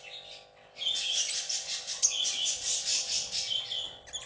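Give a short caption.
Fischer's lovebirds chattering in a cage.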